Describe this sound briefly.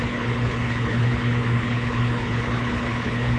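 Steady background hum and hiss with no events: a low hum and a faint higher whine over even noise, the kind a fan or electrical equipment makes in a small room.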